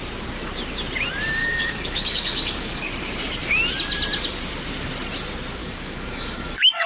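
Songbirds (sirtu) calling: faint, varied whistled chirps, rising notes and short rapid trills over a steady hiss. About six and a half seconds in, the sound cuts to a louder, closer bird repeating a sharp upward-sweeping call about four times a second.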